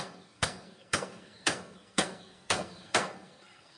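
Steel hammer striking a joint in a wooden branch frame: seven sharp blows at a steady pace of about two a second, each ringing briefly. The sound cuts off suddenly at the very end.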